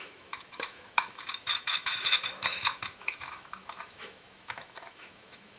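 Steel washers and a nut clicking and clinking on an M8 threaded screw as they are fitted by hand. A scatter of light clicks, with a quick run of metallic clinks and a brief ring about one and a half seconds in.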